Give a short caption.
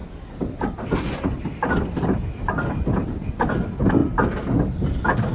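Small steam tank locomotive on the move.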